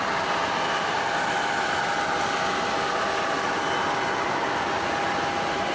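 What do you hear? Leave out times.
Model trains running on a large layout: a steady rumble of wheels on track, with a steady hum held throughout.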